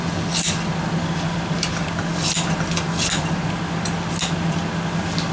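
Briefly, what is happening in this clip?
Metal scissors snipping feathers off a turkey-wing mount: a few sharp metallic snips.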